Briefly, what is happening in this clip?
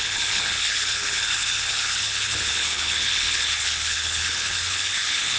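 A few faint snips of hand scissors cutting matted wool.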